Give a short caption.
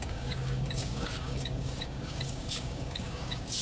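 Semi truck's diesel engine running low as heard inside the cab, rolling slowly.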